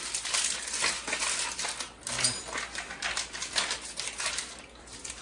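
Crinkling and rustling of a wrapper being handled, with many small irregular clicks.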